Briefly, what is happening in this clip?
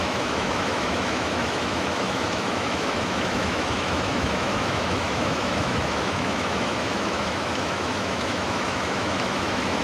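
Steady rain falling: an even hiss with no single drops, gusts or breaks standing out.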